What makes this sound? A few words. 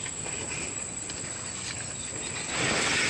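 field ambience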